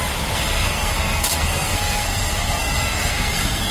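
Handheld hair dryer running steadily, blowing on a wet dog's coat, with one short click about one and a half seconds in.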